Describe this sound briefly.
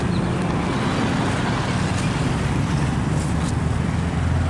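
Street traffic: a steady rumble of vehicle engines and road noise.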